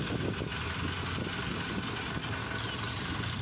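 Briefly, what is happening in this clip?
A diesel tractor engine running steadily.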